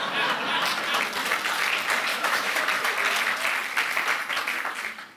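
Audience applauding in a hall, a dense patter of clapping that dies away near the end.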